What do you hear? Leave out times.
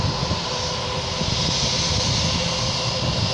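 Airbus A321 airliner's twin jet engines running at low taxi power: a steady whine over a broad hiss, with an uneven low rumble underneath.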